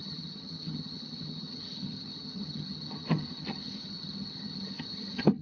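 Insects trilling steadily at a high pitch over a low steady hum, with a few sharp knocks partway through and a louder cluster of knocks just before the end.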